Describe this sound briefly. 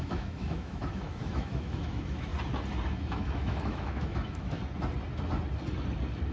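Railway passenger coaches rolling past close by, a steady rumble with the wheels clicking over the rail joints.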